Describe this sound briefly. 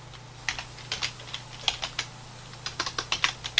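Computer keyboard typing in several short bursts of keystrokes separated by pauses, over a faint steady low hum.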